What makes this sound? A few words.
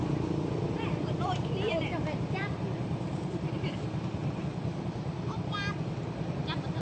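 traffic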